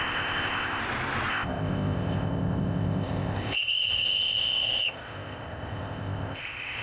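A car engine running as the car drives up. About three and a half seconds in, a police whistle gives one long, loud blast lasting just over a second, signalling the car to stop. Near the end there is a short rush of noise as the car pulls up.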